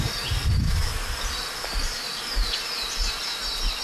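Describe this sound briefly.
Steady high-pitched pulsing insect chirring, cricket-like, with short falling chirps over it and low rumbling bumps on the microphone a few times.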